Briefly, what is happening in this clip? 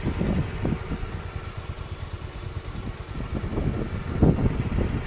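Motorcycle engine running while riding, with wind rushing and buffeting over the microphone in irregular gusts.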